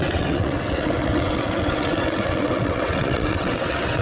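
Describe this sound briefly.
P. Charoen Phatthana 270 hp tracked rice combine harvester running steadily as it travels, its engine sound slowly fading as it moves away. A thin, high, slightly wavering whine sits over the engine noise.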